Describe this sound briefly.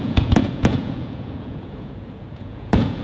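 Aerial fireworks shells bursting in a professional display.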